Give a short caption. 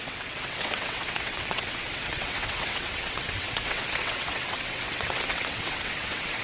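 Rain falling steadily on the Campout Neptün 3 tent's flysheet.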